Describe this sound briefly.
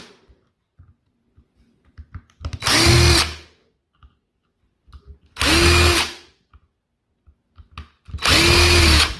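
Cordless power driver backing out the case screws of a DeWalt 18V XR battery pack. There are five short runs.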